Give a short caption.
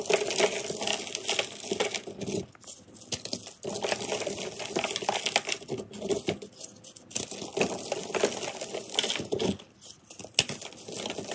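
Hands crushing reformed gym chalk blocks.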